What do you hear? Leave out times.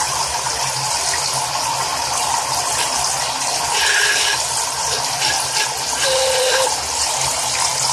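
Water running and splashing in a filled sink.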